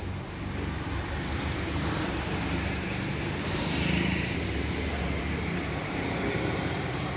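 Steady low outdoor rumble, with a faint sound sliding down in pitch about three and a half seconds in.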